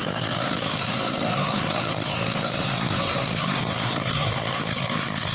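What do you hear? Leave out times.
Farmall farm tractor's engine running steadily under load as it pulls a weight-transfer sled.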